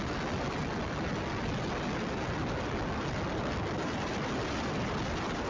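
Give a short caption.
Loud, steady wind rush buffeting the microphone of a vehicle travelling along a road, with the vehicle's running and road noise underneath.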